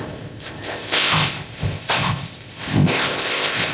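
Plastic bags rustling and crinkling as they are rummaged through, in several irregular bursts starting about a second in.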